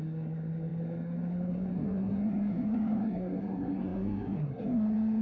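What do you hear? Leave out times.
Yamaha MT-10 motorcycle's crossplane inline-four engine under way.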